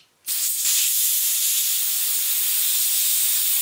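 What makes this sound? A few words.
gas hiss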